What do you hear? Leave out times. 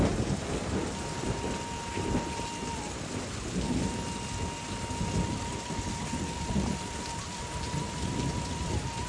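Heavy tropical rain pouring down on roofs and foliage, with runoff streaming off the roof edges. Low rumbles of thunder come through.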